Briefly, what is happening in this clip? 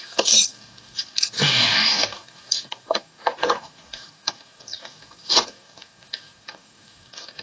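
Scattered metal clicks and clinks of small parts being handled and fitted onto the chuck of a drill used as a homemade lathe.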